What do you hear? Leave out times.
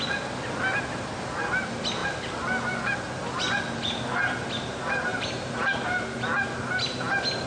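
A flock of geese honking.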